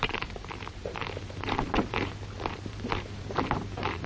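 Boots of a file of soldiers marching on a hard parade square: faint, uneven footfalls of several men out of step with one another, over the steady low hum of an old film soundtrack.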